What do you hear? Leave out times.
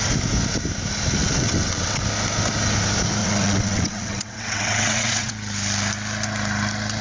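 Nissan Pathfinder SUV engine running steadily under load as it ploughs through deep snow off-road.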